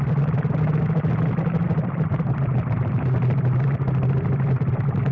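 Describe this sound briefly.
Racing kart engine running at high revs.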